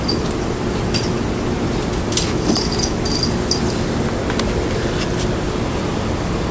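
Steady low hum with short, faint high-pitched chirps that come in small runs, and a few soft clicks with a light knock about two and a half seconds in.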